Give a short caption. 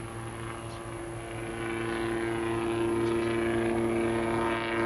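Small police helicopter flying low toward the listener and passing nearly overhead: a steady engine whine with rotor-blade chop that grows steadily louder through the pass.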